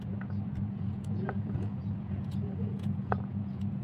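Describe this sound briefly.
Kitchen knife slicing through a carrot held in the hand, with scattered sharp clicks as the blade cuts through and pieces drop onto a ceramic plate, over a steady low hum.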